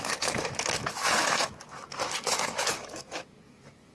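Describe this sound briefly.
Hard white stones clicking and clattering against one another as a hand stirs and lifts them in a cardboard box. The clacks come in busy bursts.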